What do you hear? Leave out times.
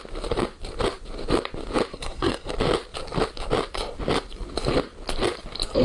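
Ice frozen with passion fruit pulp being bitten off a chunk and chewed, close to the microphones: dense, continuous crunching with no pauses.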